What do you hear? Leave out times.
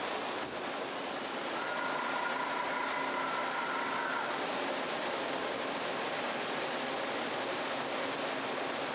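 Steady, loud, hiss-like noise of running shop machinery.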